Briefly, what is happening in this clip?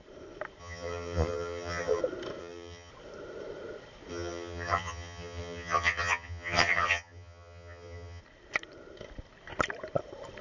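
Underwater sound picked up by a camera held beneath the surface: muffled water gurgling and sloshing, broken by sharp clicks and crackles that come in clusters.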